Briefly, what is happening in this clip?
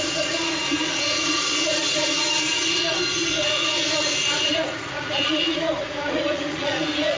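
A man's voice vocalising throughout without clear words, its pitch wavering, over a steady hum.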